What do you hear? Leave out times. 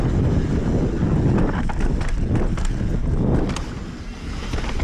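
Mountain bike descending a dry dirt and rock trail at speed: wind buffeting the microphone and tyres rolling over dirt and stones, with frequent knocks and clatters from the bike over bumps and rocks.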